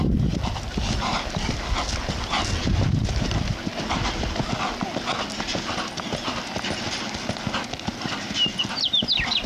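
Hoofbeats of a ridden Paint gelding moving at a steady working gait over dirt and grass, a continuous run of dull strikes.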